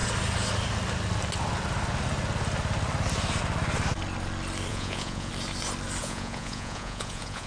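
A steady low engine hum, pulsing quickly before it changes abruptly about halfway through to a quieter, lower hum. There is a single sharp click about one and a half seconds in.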